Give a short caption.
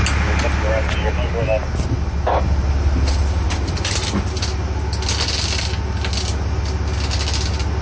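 Fire engine's diesel engine idling steadily, heard from inside the apparatus, with scattered clanks and clicks of doors and equipment.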